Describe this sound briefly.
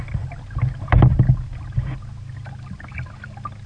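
Water lapping and trickling against an Old Town kayak's hull as it glides.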